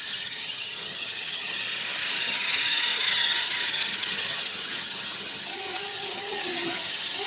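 Small electric motor of a battery-powered toy train whirring steadily as it runs, with a thin steady whine.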